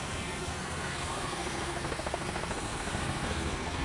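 Helicopter running steadily, a continuous low rumble of rotor and engine noise heard from close by.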